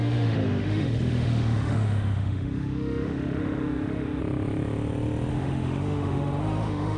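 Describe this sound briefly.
Yamaha Warrior 350/366 quad's single-cylinder four-stroke engine running under throttle, its pitch rising and falling as it revs and eases off.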